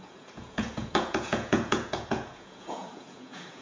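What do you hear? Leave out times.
Sharp clicks and taps of spoons and small containers being handled on a hard tabletop.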